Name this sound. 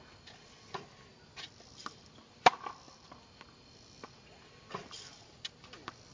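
tennis ball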